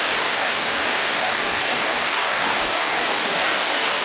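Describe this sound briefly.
Waterfall: a steady, unbroken rush of falling water. It is bright and hissy, with little deep rumble.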